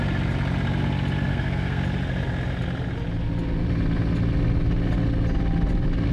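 Side-by-side utility vehicle's engine running steadily.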